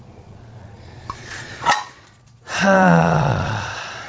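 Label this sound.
human groan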